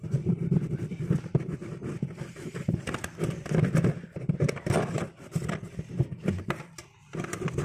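Hand rubbing and scraping at the plastic rim of a washing machine tub's drain opening: an irregular rasping with many sharp clicks. The surface is being cleaned so the new buffer can seal without leaking.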